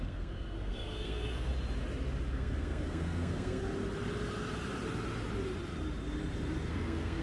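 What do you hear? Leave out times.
Road traffic on a busy city street.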